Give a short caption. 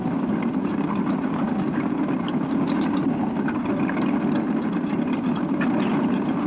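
Caterpillar D6K2 LGP crawler dozer at work: its diesel engine runs steadily, with scattered clanks from the steel tracks and running gear.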